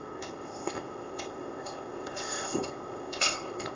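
Tektronix 475 oscilloscope's rotary TIME/DIV switch clicking through its detents: a series of faint clicks about every half second, then one louder click a little before the end.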